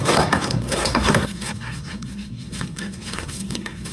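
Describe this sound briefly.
Cabbage being shredded on a plastic mandoline slicer.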